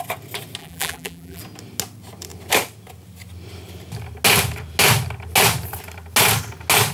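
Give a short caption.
Aluminium track insert being slid and pressed into a vinyl sliding-door sill track, with scraping and light metallic rattling.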